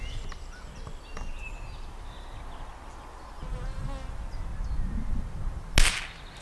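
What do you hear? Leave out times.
Sharp .22 LR rifle shots.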